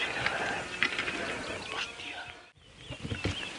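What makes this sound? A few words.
animal call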